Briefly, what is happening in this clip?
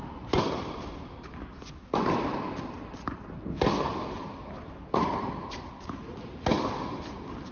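Tennis rally.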